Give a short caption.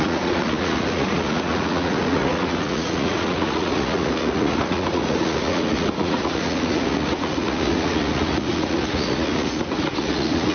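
Freight train cars rolling past close by, mostly tank cars: a loud, steady rumble of steel wheels on rail, with scattered clicks as the wheels run over the track.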